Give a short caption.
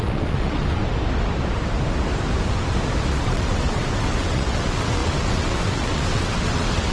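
Steady roar of Iguazu Falls: a flooded brown river rushing over the brink just below the walkway.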